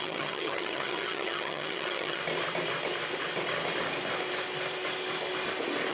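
Electric hand mixer running steadily at high speed, its twin beaters whipping egg whites in a stainless steel bowl into meringue. The motor gives a steady hum under the whisking, with a few light ticks.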